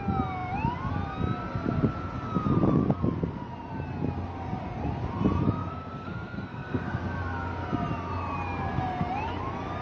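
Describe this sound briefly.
Several emergency sirens wailing at once, their tones rising and falling and overlapping, over heavy low rumbling noise with scattered knocks.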